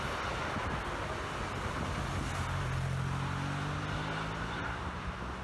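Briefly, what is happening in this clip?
Freight train wagons rolling past on the track, a steady rumble of wheels on rail.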